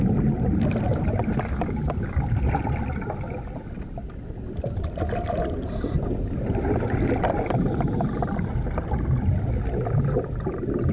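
Scuba divers' exhaled air bubbles heard underwater, a gurgling, crackling rumble that swells with each breath out and fades between breaths.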